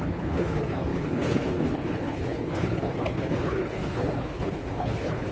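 Interior of a Kawasaki–CRRC Qingdao Sifang CT251 metro train running through a tunnel: steady rumble of wheels on rail with a low steady hum from the train, under passengers' chatter.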